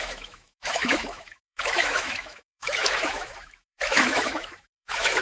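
Small Black Sea waves lapping and sloshing in the shallows at the shoreline, heard as faint, regular bursts about once a second, each fading out and then cut off by a moment of dead silence.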